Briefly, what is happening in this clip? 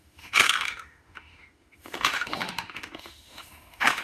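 Large plastic Mega Bloks building blocks clicking and clattering against each other as they are handled and pressed together, in several short clusters.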